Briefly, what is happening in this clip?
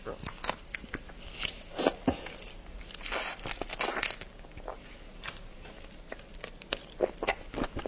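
Raw marinated shrimp being peeled by hand: shells crackling and snapping as they are pulled apart, with wet sticky sounds from the marinade, picked up close on a clip-on microphone.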